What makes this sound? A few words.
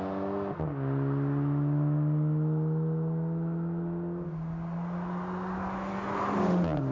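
car exhaust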